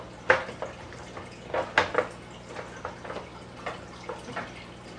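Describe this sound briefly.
Metal cover of an NVR recorder case being slid and seated onto its chassis: a run of clicks, knocks and scrapes.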